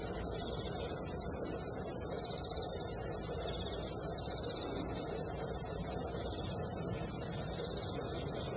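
Steady outdoor field ambience: a low rumble and a high hiss, with a short, pulsed chirp, likely an insect, repeating every second or two.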